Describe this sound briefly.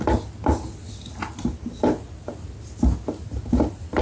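Wooden spatula scraping and tapping against the sides of a plastic food processor bowl as it stirs thick peanut butter and cacao: a run of irregular scrapes and knocks.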